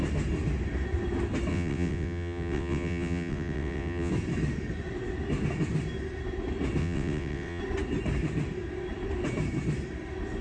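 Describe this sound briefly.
Railroad tank cars of a freight oil train rolling past close by.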